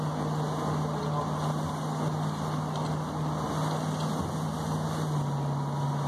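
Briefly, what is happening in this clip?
Motorboat engine running steadily at speed, with water rushing and splashing against the hull in rough water.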